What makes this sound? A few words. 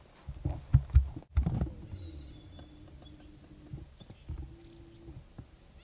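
footsteps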